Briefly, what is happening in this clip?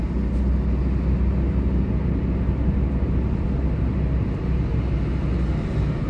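A car driving on a city street: steady low engine and road rumble, its low hum shifting now and then.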